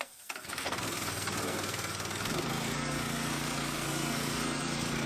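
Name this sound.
pressure washer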